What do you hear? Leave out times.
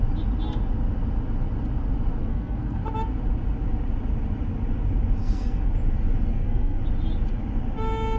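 City street traffic.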